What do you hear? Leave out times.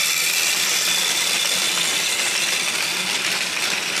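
Plarail toy E1 Series MAX Shinkansen running on plastic track: the small battery motor and gearbox whining steadily, with fast clicking and rattling of the wheels over the track joints.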